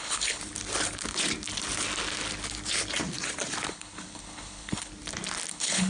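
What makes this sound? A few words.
slime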